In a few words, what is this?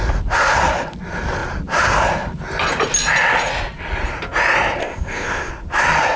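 breathing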